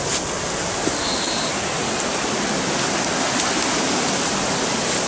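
Steady outdoor hiss of wind and distant surf on an exposed sea cape, with a few faint scattered ticks.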